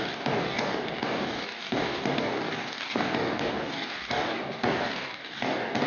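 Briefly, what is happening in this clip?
A long string of firecrackers going off.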